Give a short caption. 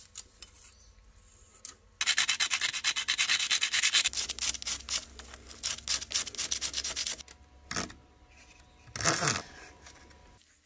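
Lathe running with a carbide-insert tool cutting into a spinning workpiece: a dense, steady scraping under the motor's hum, with abrupt cuts between passes.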